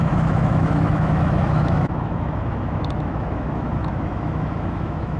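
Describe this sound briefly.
Emergency vehicles' engines at an accident scene: a steady low engine drone as an ambulance drives up and stops beside an idling fire engine.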